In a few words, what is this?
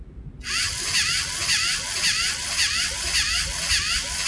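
electric motor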